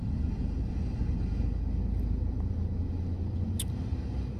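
Road traffic driving past: a steady low rumble of cars and trucks on the road, with one short click about three and a half seconds in.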